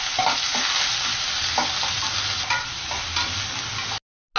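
Chopped onions sizzling in hot oil in a stainless-steel kadai, stirred with a metal spatula that scrapes and clicks against the pan. The sound cuts out to silence for a moment near the end.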